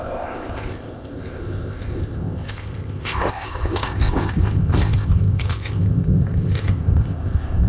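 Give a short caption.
Water splashing and sloshing, with scattered clicks and knocks, as a hooked smallmouth bass is fought and reeled in beside a fishing kayak, over a steady low rumble.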